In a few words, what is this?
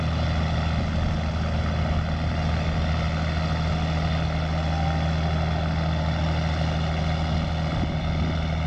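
boat engine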